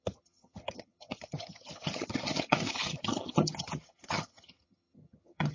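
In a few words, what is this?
plastic wrap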